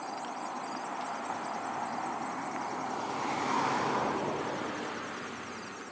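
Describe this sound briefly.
Crickets and other insects chirping in a steady, rapidly pulsing chorus.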